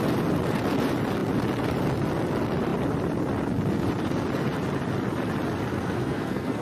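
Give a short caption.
Steady wind rush buffeting the microphone of a Kawasaki Ninja 400 ridden at speed, with the bike's parallel-twin engine running underneath.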